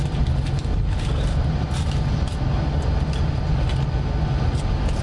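Steady low drone of a city bus engine and road noise heard from inside the passenger cabin, with a few sharp clicks and rattles scattered through it.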